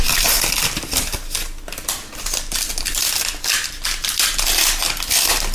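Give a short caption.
Foil trading-card pack wrappers crinkling and being torn open, in spells, with the soft flicks and slides of cards being sorted by hand in the quieter stretches between.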